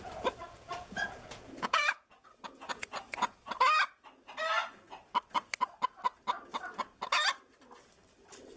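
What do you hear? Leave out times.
Poultry clucking and calling: many short calls in quick runs, with a few longer calls among them.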